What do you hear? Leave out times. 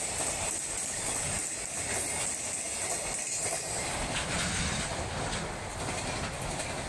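Container freight train wagons rolling past, their wheels clacking over the rail joints.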